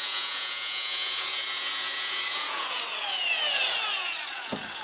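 Milwaukee angle grinder with a cut-off disc grinding into steel in a vise, then let go and spinning down, its whine falling in pitch over about two seconds. A single knock comes near the end.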